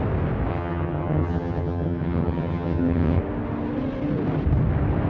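Battle sound of artillery shellfire: a continuous heavy rumble of explosions, with a couple of sharper blasts about a second and a half and four and a half seconds in.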